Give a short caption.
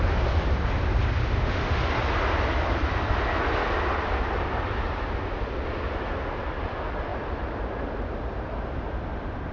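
Jet airliner passing low on final approach to land.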